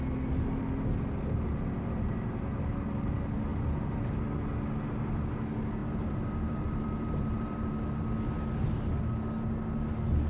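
Transbus Trident 2 double-decker bus under way, heard from inside the upper deck: a steady engine and drivetrain drone over road rumble. A thin whine comes in about halfway through and fades again near the end.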